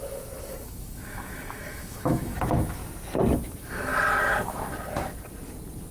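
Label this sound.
clamping and nailing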